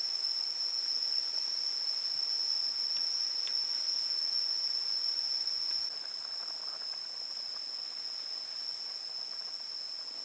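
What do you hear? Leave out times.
A steady, high-pitched insect drone over a soft hiss.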